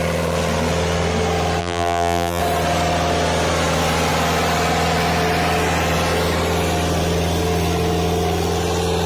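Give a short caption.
Tractor diesel engine running steadily and hard under heavy load as it drags a wide disc harrow through soil.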